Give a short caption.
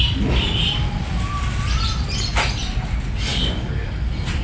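Birds chirping and calling again and again.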